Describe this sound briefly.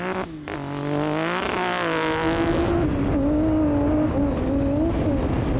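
HRC twin-turbo V6 of a Honda Ridgeline trophy truck running hard at racing speed over a heavy low rumble.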